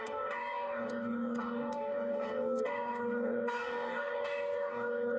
après le 31 décembre cronce 01/2004
Cronce, France